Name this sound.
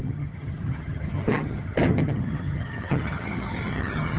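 steel bowl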